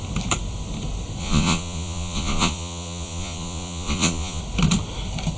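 Computer keyboard keys being pressed one at a time: about six separate keystrokes, roughly a second apart, typing in a short code.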